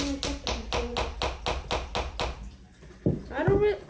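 Light, quick tapping, about four even taps a second, that stops about two and a half seconds in, followed by a couple of low thumps near the end.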